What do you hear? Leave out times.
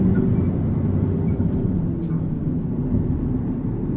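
Mitsubishi Fuso Aero Star (PKG-MP35UP) city bus heard from inside the passenger cabin, its diesel engine running as the bus drives.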